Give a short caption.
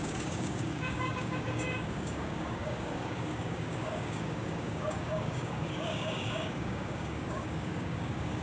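Steady rumble of road traffic.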